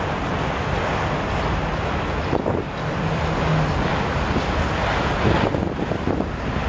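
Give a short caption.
Freight train rolling past with a steady rumble and rattle of the cars and a few sharp knocks.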